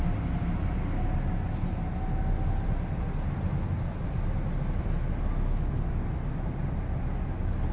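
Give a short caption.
Coach bus on the move, heard from inside the cabin: a steady low rumble of engine and road noise, with a faint whine that slowly rises in pitch.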